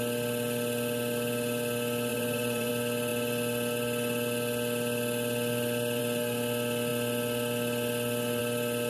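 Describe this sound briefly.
Electric potter's wheel motor humming steadily while the wheel spins at an even speed, a constant drone of several tones that never changes in pitch or level.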